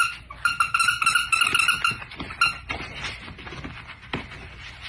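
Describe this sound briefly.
A squeaky dog toy squeaked in quick bursts, all on the same pitch.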